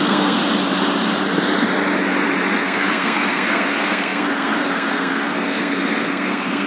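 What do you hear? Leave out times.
Assault AirBike fan whirring steadily as it is pedalled hard.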